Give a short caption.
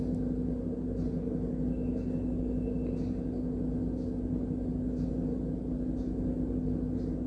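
A steady low hum with faint, widely spaced clinks of a steel spoon scraping a small metal pan as a thin sugar-water tempering with green chillies and curry leaves is stirred.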